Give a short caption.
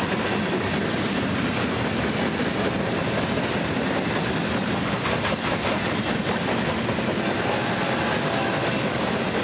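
BNSF GE diesel freight locomotives sound a multi-note horn chord over their engine drone.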